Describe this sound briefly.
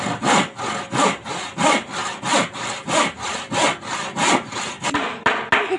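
Corded electric hand planer shaving the edge of a wooden board.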